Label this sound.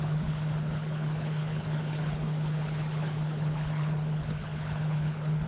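boat engine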